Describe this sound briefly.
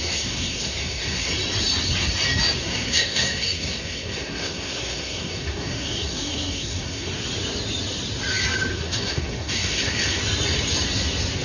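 Tank cars of a freight train rolling past at close range, steel wheels rumbling and hissing on the rails with a thin, high wheel squeal at times.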